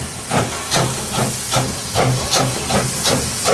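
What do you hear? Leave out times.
Two steam tram locomotives working a train past: hissing steam from near the cylinders.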